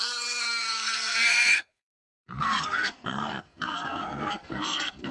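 Wild boar calling: one long pitched squeal of about two seconds, then after a short pause a run of short grunts, roughly two a second.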